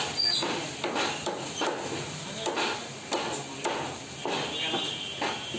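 Meat cleaver chopping chicken pieces through bone on a wooden tree-trunk chopping block: a steady run of sharp chops, about two a second.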